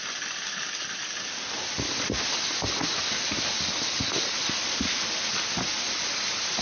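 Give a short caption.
Steady rushing of a mountain stream.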